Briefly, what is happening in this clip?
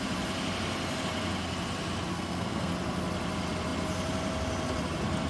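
Ford 6.0L Powerstroke V8 diesel running steadily at idle, driving the PTO hydraulics, with a steady whine over the engine hum that wavers gently in pitch as the IMT crane boom is moved.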